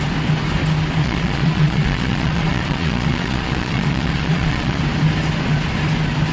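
Steady low hum over an even background noise, constant throughout; no distinct pen strokes stand out.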